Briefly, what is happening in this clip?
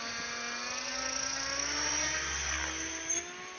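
Align T-REX radio-controlled helicopter spooling up.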